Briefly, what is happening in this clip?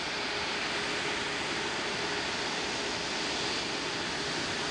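Airbus A340-600's four Rolls-Royce Trent 500 jet engines running at taxi power: a steady rush of jet noise with a faint constant whine.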